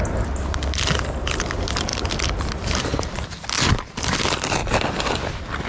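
Clothing handling noise: a jacket sleeve and hand rustling and brushing right against the microphone. It makes a run of crinkling, crackling scrapes, with one louder swish about four seconds in.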